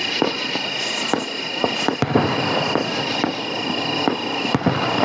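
Aerial firework shells bursting, about ten sharp bangs at irregular intervals, some coming close together around the middle, over a steady high-pitched drone.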